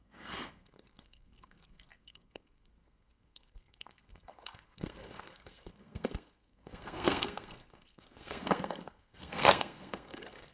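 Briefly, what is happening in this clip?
Close-up chewing and crunching of crunchy breakfast cereal eaten with milk, in irregular bites.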